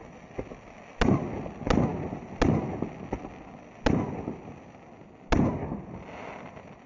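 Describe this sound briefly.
A 3-inch, 88-shot firework cake firing.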